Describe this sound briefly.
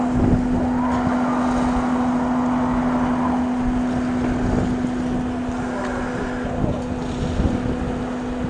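Steady engine hum from boats in a marina lock.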